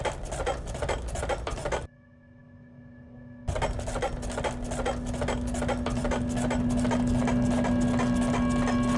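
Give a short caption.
Experimental sound-design score.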